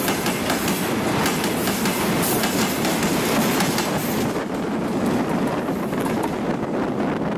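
Freight train of tank wagons passing close by on the next track: a loud, steady rumble with clickety-clack of wheels over rail joints. About halfway through, the high clatter dies away as the last wagons pass, leaving a lower steady rush.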